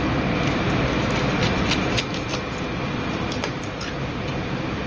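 Steady background hum with a constant faint high whine, over which come scattered light clicks and scrapes of a knife working through a fish on a plastic cutting board. The hum drops slightly about two seconds in.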